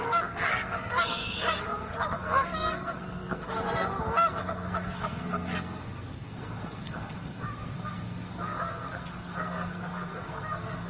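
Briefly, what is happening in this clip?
A flock of geese honking, many calls overlapping.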